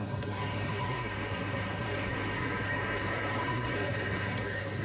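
Neutronics refrigerant identifier running its calibration: a steady electric hum with several pitches at once, starting about half a second in.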